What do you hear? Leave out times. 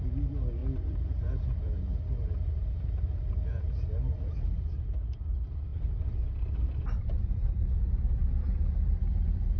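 Steady low engine and road rumble inside the cab of an old vehicle on the move.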